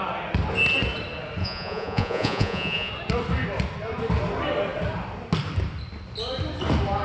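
Volleyball game in a gym hall: several sharp slaps of the ball being hit or landing, short squeaks of shoes on the court floor, and players' voices, all echoing in the large hall.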